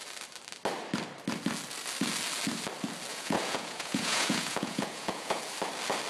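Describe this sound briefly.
Aerial fireworks going off: hissing and crackling stars with a few pops.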